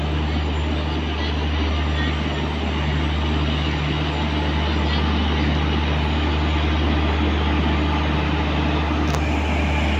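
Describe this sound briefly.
Indian Railways WAP-4 electric locomotive rolling slowly past at close range, giving a steady low electric hum and drone with a wash of running noise. It grows gradually louder as it draws level.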